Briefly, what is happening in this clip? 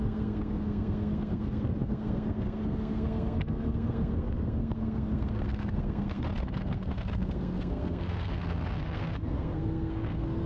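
Kawasaki ZX-9R motorcycle's inline-four engine under way, with wind rushing over the helmet microphone.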